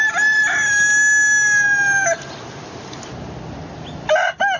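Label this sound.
rooster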